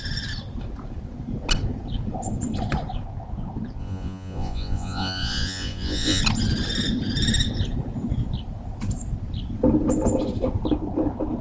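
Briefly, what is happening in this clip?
Common kestrels calling at the nest box during a prey exchange.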